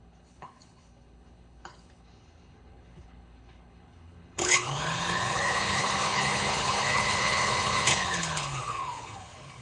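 Electric stand mixer switched on with a click about four seconds in: its motor whine climbs quickly to a high, steady pitch and runs for about three and a half seconds. It is then switched off with a click and winds down, the pitch falling away. Before it, only a few small handling clicks.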